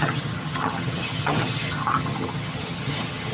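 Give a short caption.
Cubed squash being stirred as it sautés in a frying pan: a spatula scrapes and clicks against the pan at irregular moments over a light sizzle. A steady low hum runs underneath.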